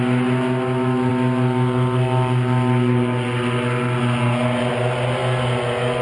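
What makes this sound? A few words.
paramotor engine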